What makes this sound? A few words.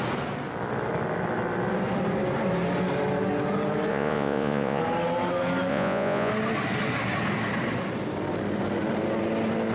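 motorcycle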